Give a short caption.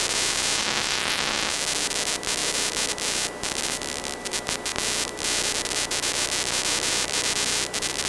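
Radio static on a NASA TV feed received over the air through an amateur television repeater.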